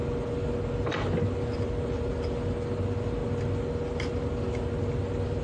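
Steel arbor press and coin ring reducing die being worked by hand: one sharp metal-on-metal click about half a second in, then a few faint ticks, over a steady background hum.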